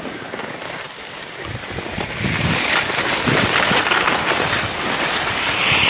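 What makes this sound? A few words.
wind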